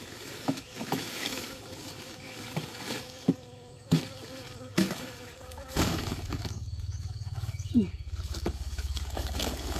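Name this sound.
insect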